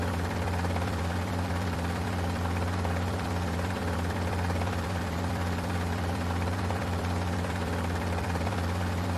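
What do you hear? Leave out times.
Helicopter running steadily: a constant deep drone with steady hum tones above it and a rushing noise, unchanging in level throughout.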